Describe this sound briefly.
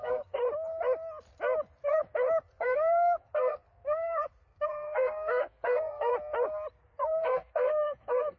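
A pack of rabbit hounds baying on a trail: rapid, repeated bawls with no let-up, at least two dogs' voices overlapping in places.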